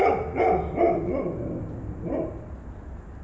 summer night ambience on the balcony of babica house
(SD702, Audio Technica BP4025)
Maribor, Slovenia, 31 July 2012